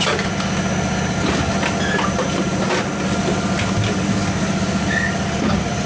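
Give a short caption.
Double-station HDPE extrusion blow moulding machine running.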